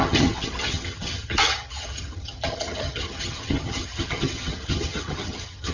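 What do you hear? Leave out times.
A dog's paws and claws pattering on rubber foam floor mats as it runs.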